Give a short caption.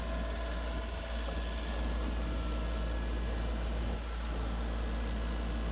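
John Deere compact tractor engine idling steadily, a constant low drone.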